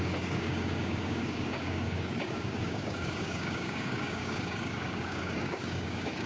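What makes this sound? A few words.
diesel train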